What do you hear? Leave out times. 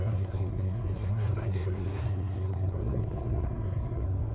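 A soap-soaked sponge squeezed and pressed by hand in thick suds, making soft wet squishing and fizzing of foam.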